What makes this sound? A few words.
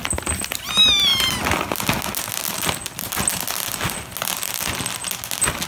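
kitten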